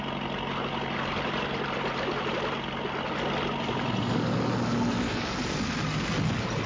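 Tractor engine running hard in a film soundtrack, its hum stepping up in pitch about four seconds in.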